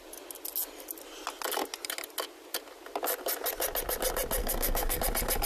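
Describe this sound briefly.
Hand ratchet on a long socket extension clicking in quick, even runs as it tightens the shifter's mounting bolts.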